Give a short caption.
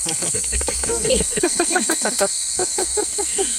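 Insects chirring steadily in a high, even drone, with people's voices talking quietly underneath in short syllables.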